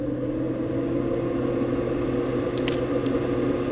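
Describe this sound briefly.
A couple of clicks.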